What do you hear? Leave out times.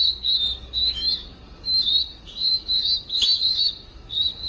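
Northern cardinal nestlings' begging calls at the nest.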